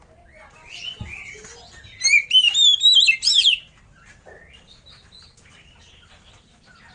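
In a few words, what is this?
magpie-robin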